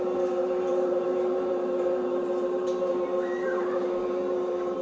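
A group of children holding one long, steady chanted note together, several pitches sounding at once.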